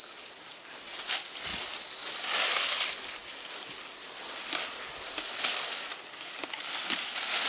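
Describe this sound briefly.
Steady high-pitched chirring of insects, with scattered short clicks and light knocks throughout.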